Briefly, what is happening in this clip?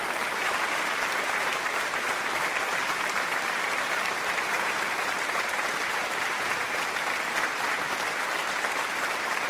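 Audience applauding: many hands clapping in a dense, continuous patter.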